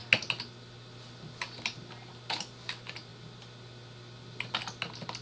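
Computer keyboard keystrokes: arrow keys and a few letter keys tapped in short bursts, a cluster of clicks near the start, a few scattered ones in the middle and another cluster near the end, as the cursor is moved through a line of code to correct a misspelling.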